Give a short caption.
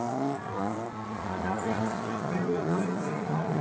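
Several folkrace cars racing on a dirt track, their engines revving up and falling back over and over, the pitches of different cars overlapping.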